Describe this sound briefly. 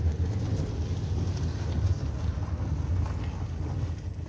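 A car passes slowly close by.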